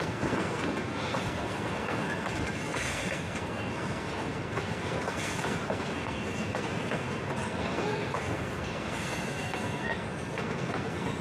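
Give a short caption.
Freight cars of a long train rolling steadily past: a continuous rumble with the wheels clicking over the rail joints.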